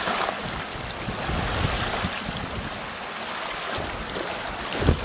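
Wind buffeting the microphone over choppy lake water, with a steady wash of waves. A brief thump near the end.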